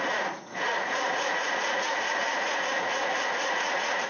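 International Harvester 300 Utility tractor's four-cylinder engine being turned over by the starter, cranking steadily with a brief break just after the start but not firing: the distributor rotor has been left out, so no spark reaches the plugs.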